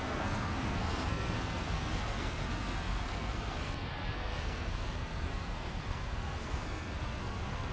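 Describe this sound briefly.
Steady city street noise: a low, even traffic rumble.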